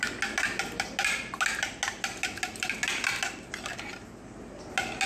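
A fork beating eggs and milk in a ceramic bowl, clinking against the bowl in quick taps about five a second. The tapping stops after about three and a half seconds, with two more taps near the end.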